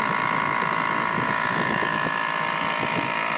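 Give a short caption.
Zanzottera MZ 34 single-cylinder two-stroke aircraft engine running on a ground run-up under its full cowling.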